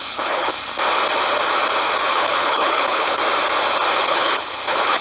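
Ghost box (spirit box) radio scanning through stations: a steady hiss of static, broken by short dips twice near the start and twice near the end.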